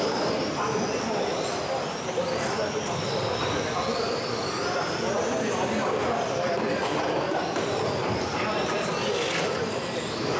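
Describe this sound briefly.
Several electric RC touring cars racing, their motors whining at high pitch in many overlapping rising and falling glides as they accelerate and brake, over a steady murmur of voices.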